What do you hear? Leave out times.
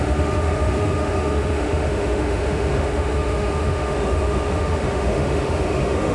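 Boeing 737 Classic full flight simulator: a steady hum of the simulated jet engines.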